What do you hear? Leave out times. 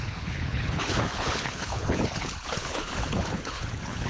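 Strong wind buffeting the microphone as a kiteboard planes across the sea, with water rushing and splashing against the board.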